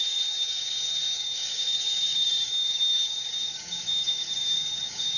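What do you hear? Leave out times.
Asco self-lighting air-acetylene torch burning on acetylene alone, a steady loud flame hiss with a high whistle held over it, as it heats a 5/8-inch copper elbow for brazing.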